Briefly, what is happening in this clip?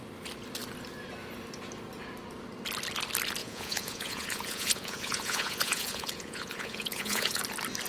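Water pouring and splashing in a large steel bowl as small frogs are tipped in and swished around by hand for washing.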